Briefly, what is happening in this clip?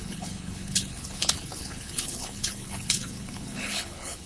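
Close-miked wet eating sounds: chewing dal and rice with irregular smacking mouth clicks, over a steady low hum.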